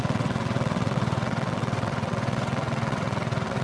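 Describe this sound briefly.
Small outboard engine of a motorized bamboo raft running steadily at cruising speed, a loud even buzz with a knocking edge.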